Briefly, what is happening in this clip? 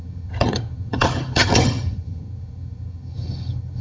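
Small metal clicks and clinks of steel nuts and washers being handled and fitted onto a brake booster's mounting studs.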